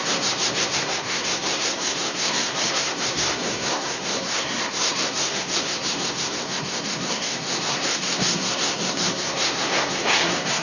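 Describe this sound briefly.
Hand block sanding: a long sanding block with 180-grit paper rubbed back and forth in steady strokes over primer on body filler on a truck cab panel. This is rough blocking of the first primer coat to show up the low spots.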